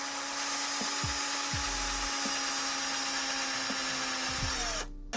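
Cordless drill running steadily at one speed, boring a small hole into the wooden lure body. It stops about four and a half seconds in, then gives one short burst near the end that winds down in pitch.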